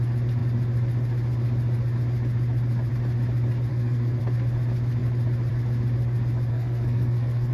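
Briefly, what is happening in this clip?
KitchenAid washing machine running with a steady low hum.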